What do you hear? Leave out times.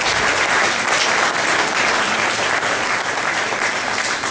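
An audience applauding, many hands clapping at a steady level throughout.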